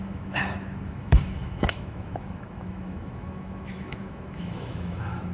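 A 50 lb dumbbell dropped onto rubber floor tiles: one heavy thud about a second in, then a smaller bounce half a second later.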